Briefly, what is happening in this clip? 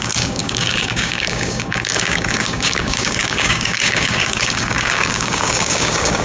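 Baking parchment crinkling and rustling in irregular crackles as it is peeled off a baked chocolate sponge sheet.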